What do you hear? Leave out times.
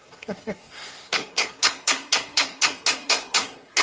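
A small hammer tapping a metal rod in a Brunswick A2 pinsetter's turret mechanism to drive it down for adjustment.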